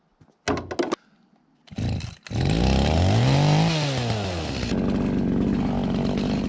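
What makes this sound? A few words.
engine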